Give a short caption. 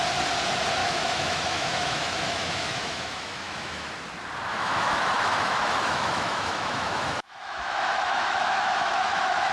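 A large stadium crowd cheering and clapping in long swells.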